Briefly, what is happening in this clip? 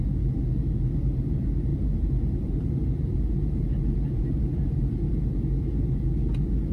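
Cabin noise of a Boeing 737-900 airliner: a steady low rumble that stays level throughout.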